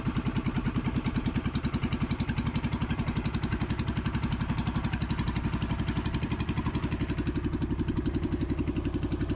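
Small engine of a narrow motorized fishing boat running steadily, with a rapid, even chugging pulse, driving the boat across the water.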